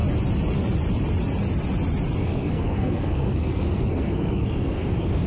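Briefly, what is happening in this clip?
Loud, steady roar of water jetting from a dam's fixed-cone outlet valves and crashing into the water and spray below.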